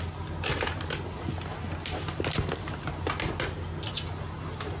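Scattered light clicks and soft rustling of a measuring cup scooping semolina and flour and tipping it into a mixing bowl, over a steady low hum.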